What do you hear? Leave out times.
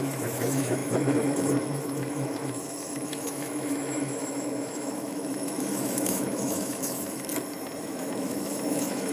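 Small MN-80 lathe running steadily while a parting tool cuts into a 50 mm brass bar, parting off a blank: an even machine hum with faint irregular ticks from the cut.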